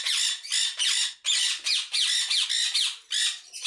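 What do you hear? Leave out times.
Parrot squawking.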